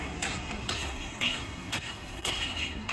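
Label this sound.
spatula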